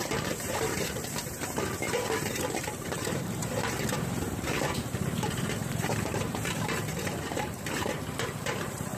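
Food being stirred in a cooking pan: irregular clinks and scrapes of a utensil against the pan over a steady frying sizzle.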